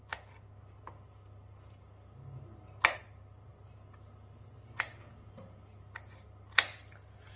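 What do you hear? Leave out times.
Kitchen food preparation.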